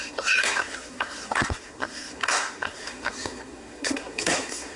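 Scattered short knocks and clicks at irregular spacing over faint background noise, with a duller, deeper thump about one and a half seconds in.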